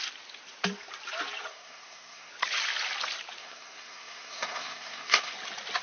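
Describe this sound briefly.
Water splashing and sloshing in a metal basin as hands swish and rub a bunch of flowering chives clean.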